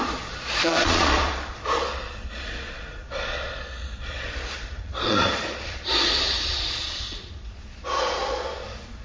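A man breathing hard in loud gasps and puffs after heavy 260 lb sandbag lifts. A single heavy thud about a second in, the loudest sound, as the sandbag is dropped onto the floor.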